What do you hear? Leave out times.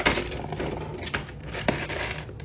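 African grey parrot chewing and tearing at cardboard and a wooden stick with her beak: irregular sharp clicks and crunching, rustling stretches, over a steady low hum.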